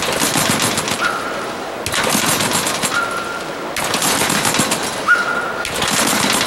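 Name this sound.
trampoline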